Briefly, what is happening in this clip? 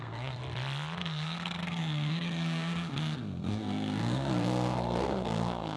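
Dirt-bike engines revving hard under load as they climb a steep slope, the pitch repeatedly rising and falling with the throttle.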